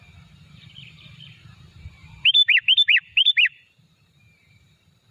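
Sooty-headed bulbul (kutilang) singing a loud, quick phrase of six clear whistled notes in three pairs, each note arching up and down, about two and a half seconds in. Faint chirping of other birds comes before it.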